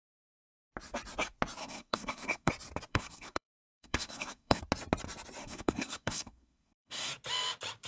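Pen writing on paper: scratchy strokes in two runs of a couple of seconds each, as if writing two words, then a few shorter strokes with a slight squeak near the end.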